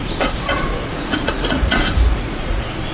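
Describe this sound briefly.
Firebricks being handled and set down around the base of a steel oil-drum kiln: scattered sharp knocks and clinks, a dozen or so spread out, with birds chirping faintly in the background.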